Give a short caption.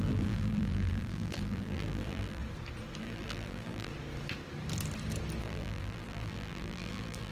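Small plastic building bricks clicking and clattering as they are handled and sorted by hand, with scattered sharp clicks.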